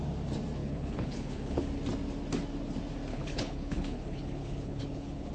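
Alexander Dennis Enviro 400 double-decker bus standing with its engine idling, a steady low hum and rumble through the cabin. Scattered knocks and clicks sound over it.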